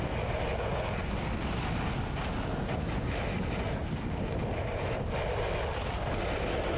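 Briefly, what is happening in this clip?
Steady wind rush buffeting a helmet-mounted camera's microphone while riding a snowscoot down a groomed piste, with the hiss and scrape of the scoot's skis over the snow underneath.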